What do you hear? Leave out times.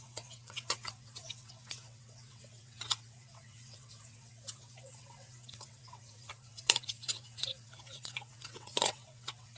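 A dog crunching and chewing a hard baked dog cookie. The crunches come in quick runs.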